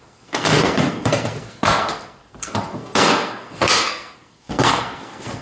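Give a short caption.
Large hard plastic rifle case being shut: its lid is lowered and pressed down, and the case is fastened, giving a dozen or so separate plastic clunks and knocks.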